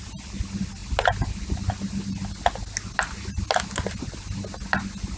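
Computer mouse clicking as a brush is painted on a mask: several faint, sharp clicks, some in close pairs, over a low steady hum.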